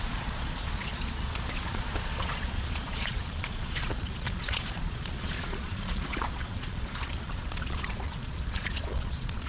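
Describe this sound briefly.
Steady rainfall.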